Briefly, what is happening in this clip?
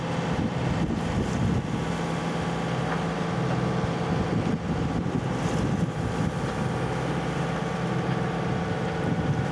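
Boat engine running steadily at one even pitch while under way.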